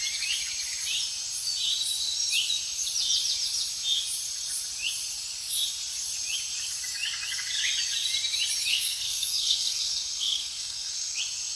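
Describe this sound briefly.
Forest ambience: many short bird chirps and calls, with a few quick trills, over a steady high-pitched insect drone.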